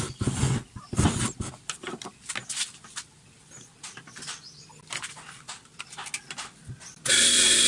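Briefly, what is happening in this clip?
Knocks and clatter of a bench grinder being handled on a wooden table.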